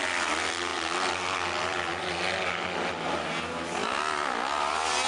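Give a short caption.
Several 500 cc kart cross buggies racing on a dirt circuit, their engines revving up and easing off through the bends.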